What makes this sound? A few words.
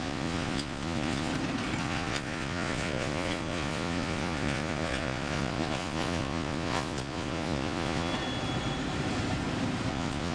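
shop noise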